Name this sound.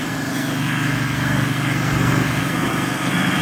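lawn sprayer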